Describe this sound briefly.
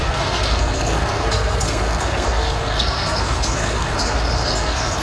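Many birds chirping, short high calls and quick pitch glides overlapping over a steady background hiss and low rumble.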